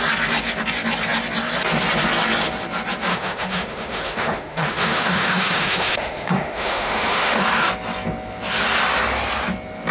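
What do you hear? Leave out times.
Paintbrush scrubbing wood stain onto bare wood in quick back-and-forth strokes.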